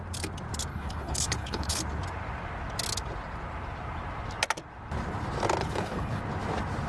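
Socket ratchet clicking in quick, irregular runs as a bolt is snugged down, over a steady low hum. About four and a half seconds in there is one sharp click, then softer handling sounds of the plastic air intake duct.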